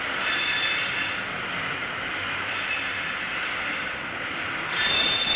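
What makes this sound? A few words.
freight train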